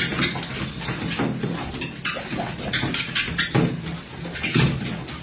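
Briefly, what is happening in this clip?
Dogs' paws thumping and tapping irregularly on a running treadmill belt as they scramble on it, over the treadmill's steady low hum.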